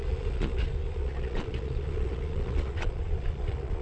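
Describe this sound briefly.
Riding noise from a bicycle-mounted camera: steady rumble of wind on the microphone and tyres on tarmac, with a constant hum and a few light rattles from road bumps.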